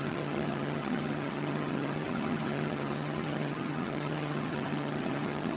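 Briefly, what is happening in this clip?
Steady mechanical hum: a constant low drone with a hiss over it, and two brief clicks.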